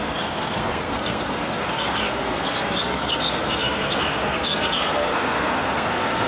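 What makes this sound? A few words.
street ambience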